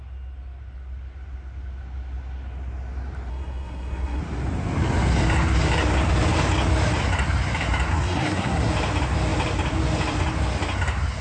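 JR East E657 series limited express electric train approaching and passing close by at speed: a rush of wheel and rail noise that builds, is loud for about six seconds with a rhythmic clack of wheels over the rail joints, then drops off sharply as the last car clears, near the end.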